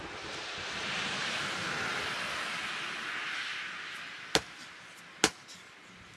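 A soft rushing noise swells and fades, then two sharp wooden knocks about a second apart as a firewood round is handled and set on the chopping block.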